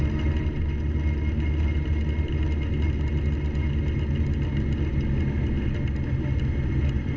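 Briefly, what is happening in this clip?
Motorcycle engine running at low speed as the bike pulls away and rolls slowly.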